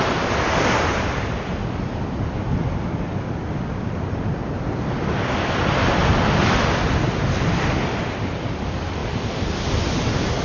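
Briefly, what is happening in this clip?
Ocean surf breaking on a beach, the wash swelling and fading in several waves.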